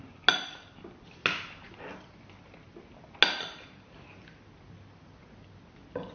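A metal spoon and fork clinking and scraping against plates as food is scooped up, about four sharp clinks spread out with quiet in between.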